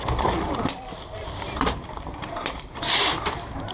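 Airsoft gunfire: three sharp single pops about a second apart, then a brief hissing burst near the end, over a low background rumble.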